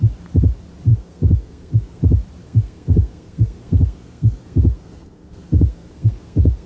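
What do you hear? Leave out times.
Simulated heart sounds from a heart-sound simulator: a steady rhythm of low thuds.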